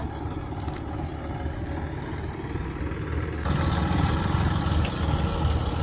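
Steady low rumble of wind buffeting the microphone, becoming louder about three and a half seconds in.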